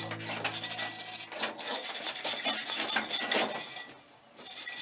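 Hand-held steel wire brush scrubbing a forged steel dog head, a former claw hammer head, in quick repeated strokes as its finishing clean-up. There is a short break about four seconds in.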